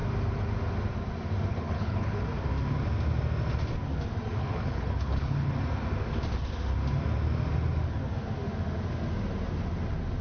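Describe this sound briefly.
Double-decker bus running along the road, heard from inside the passenger deck: a steady low engine and road rumble with a few short rattles and knocks from the body.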